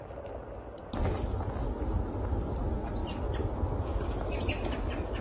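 Steady low outdoor background noise with a few short, high-pitched chirps from small animals in two little clusters, about halfway through and again near the end. The background noise steps up about a second in.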